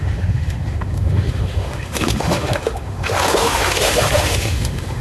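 Shallow seawater sloshing around a wading person, under a steady wind rumble on the microphone. About halfway through there is a louder burst of splashing lasting over a second.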